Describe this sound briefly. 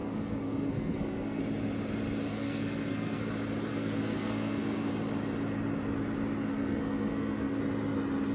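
Diesel engine of a loaded Scania logging truck running steadily as the truck drives on a dirt road, slowly growing louder as it approaches.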